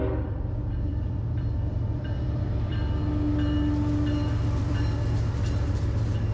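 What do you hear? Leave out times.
Freight locomotive air horn sounding a multi-note chord.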